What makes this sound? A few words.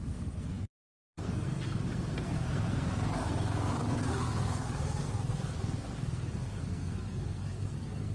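motor vehicle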